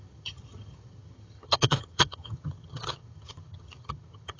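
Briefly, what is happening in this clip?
Hard plastic toy parts clicking, knocking and rattling as a toy play-dough noodle press is handled.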